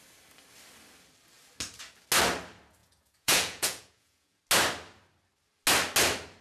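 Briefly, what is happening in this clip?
A string of small Diwali firecrackers (bijli crackers) goes off after being lit by the burning matchstick chain.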